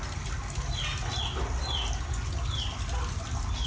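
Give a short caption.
Water trickling and dripping in a cement eel tank.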